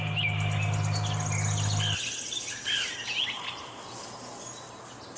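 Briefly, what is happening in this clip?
Songbirds chirping and singing, many short calls.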